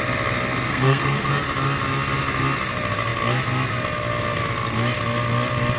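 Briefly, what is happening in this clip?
Snowmobile engine running, heard from on board, its pitch rising and falling as the throttle changes.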